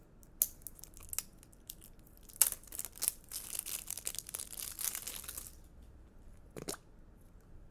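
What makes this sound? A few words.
plastic wrap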